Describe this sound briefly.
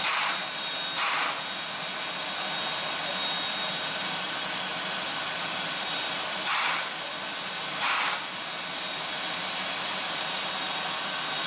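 C10 steam tank locomotive standing with steam up, hissing steadily.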